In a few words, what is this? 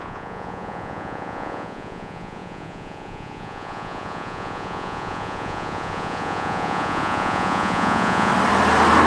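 bus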